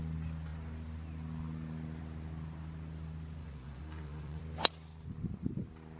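A golf driver striking a teed ball: one sharp, loud crack about four and a half seconds in, over a steady low motor hum.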